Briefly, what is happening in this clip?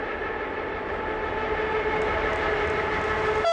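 Electric locomotive-hauled passenger train passing at speed: rumble and clatter of the coaches on the rails.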